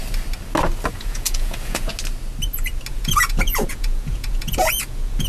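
A couple of sharp clicks as markers are handled, then a marker squeaking in short, high strokes on the glass of a lightboard as a word is written.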